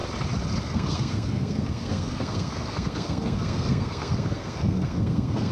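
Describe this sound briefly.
Wind buffeting a microphone held out of the window of a moving diesel-hauled train, a steady heavy rush with the train's low running rumble underneath.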